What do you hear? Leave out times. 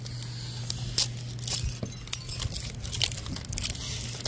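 Plastic wrapper being peeled and torn off a plastic toy capsule ball.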